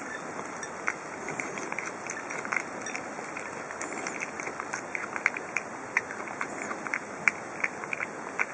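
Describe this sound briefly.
A cat eating raw tuna from a saucer.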